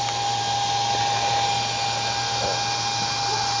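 Small electric fan running steadily, blowing air through a homemade solar air-heater collector: an even whirring hiss with a faint constant whine and low hum.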